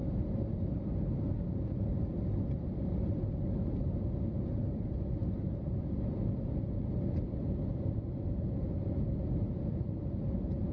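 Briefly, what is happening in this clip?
Steady cabin drone of an Airbus A320neo in flight, heard from a window seat over the wing: engine and airflow noise that is loud and low, with a steady hum running through it.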